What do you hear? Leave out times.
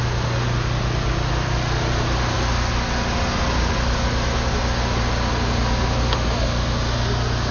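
Steady low rumble of wind and road vibration on a handlebar-mounted camera riding an electric scooter, with city traffic.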